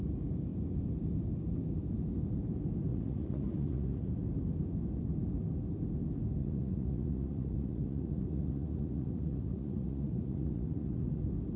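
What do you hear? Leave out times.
Steady cabin noise of a jet airliner in flight, heard from inside the cabin: a constant low rumble that does not change.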